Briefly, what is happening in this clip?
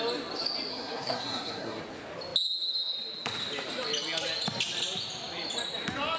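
Basketball dribbled on a hardwood gym floor, with players' and spectators' voices echoing around the gym.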